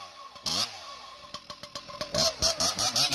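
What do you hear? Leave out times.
Husqvarna 585 XP two-stroke chainsaw fitted with an expansion chamber exhaust pipe, revved in free air.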